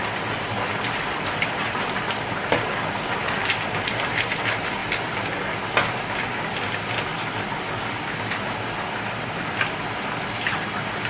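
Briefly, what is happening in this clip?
A pan of goulash simmering with a steady bubbling hiss.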